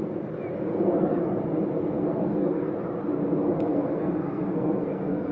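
A steady low engine drone from distant motor traffic, growing a little louder about half a second in. A few faint short high chirps and a single light tick sit over it.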